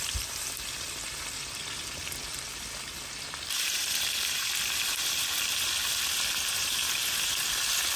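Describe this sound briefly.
Fish pieces deep-frying in hot oil in a saj pan, a steady sizzle of bubbling oil that changes abruptly in level a few times.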